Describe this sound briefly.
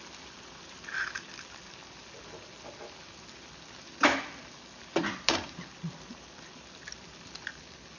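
Sardines in red sauce with spinach and eggs frying in a pan, a steady sizzle.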